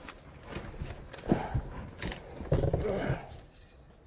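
Crumpled newspaper packing rustling and crinkling against a cardboard box as a wrapped object is lifted out, with a couple of short wordless vocal murmurs about a second and a half and about three seconds in.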